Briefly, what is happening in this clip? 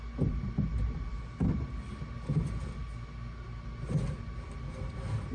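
Metal avionics unit, a Garmin GNS480 case, sliding into its panel rack. It gives about six short knocks and scrapes of metal on metal as it is pushed home.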